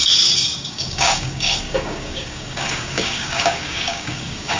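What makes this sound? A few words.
deep frying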